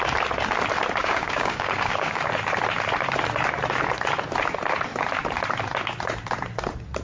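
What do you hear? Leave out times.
Audience applauding.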